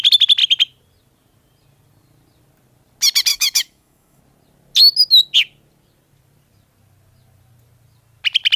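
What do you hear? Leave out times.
Green leafbird (cucak ijo) lure call.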